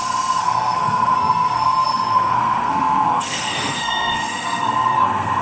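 Milling machine running with a steady whine, its cutter squealing high-pitched against metal twice as the work is fed in: briefly just after the start and for about a second around three and a half seconds in.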